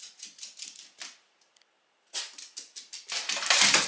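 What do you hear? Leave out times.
A small Shiba Inu's claws clicking on a wooden floor in scattered taps.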